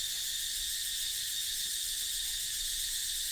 Angkor Thom, Preah Palilay
Crickets around the temple.